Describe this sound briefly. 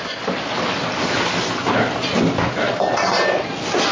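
Food sizzling in a hot wok as it is stir-fried, with the scrape and sharp clinks of a metal ladle against the pan.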